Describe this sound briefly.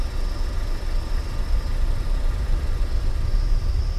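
Car engine running.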